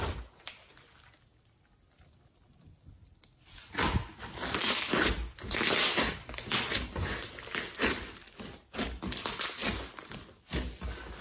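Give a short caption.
Hands squishing, pressing and stretching a large mass of glossy slime mixed with clay and glitter.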